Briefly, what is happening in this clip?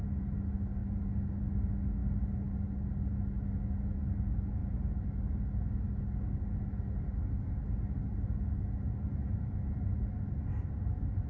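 Container ship underway at sea: a steady low rumble with a constant low hum that stays even throughout.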